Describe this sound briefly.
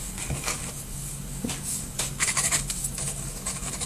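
Pen nib scratching across watercolour paper in quick short strokes, scribbling and hatching ink marks.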